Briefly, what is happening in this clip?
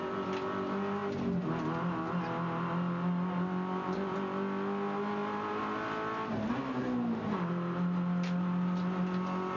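Rally car's engine heard from inside the cabin, held at high revs on the straights and dropping and climbing again several times as the driver lifts off, brakes and changes gear for the bends.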